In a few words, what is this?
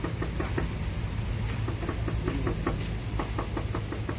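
cooking utensils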